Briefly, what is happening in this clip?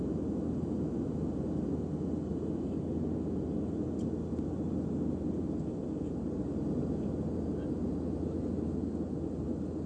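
Steady, loud drone of an Antonov An-24's two turboprop engines and propellers, heard inside the passenger cabin on the approach to landing.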